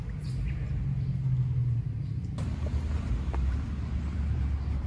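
A low, steady rumble, with an abrupt change in the background noise about two and a half seconds in.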